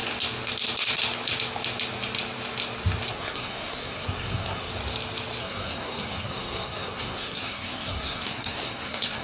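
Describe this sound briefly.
Plastic curry powder sachet crinkling and tapping against a plastic ladle as the powder is shaken out.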